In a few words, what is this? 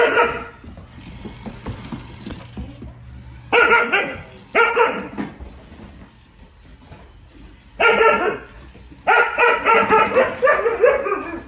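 dog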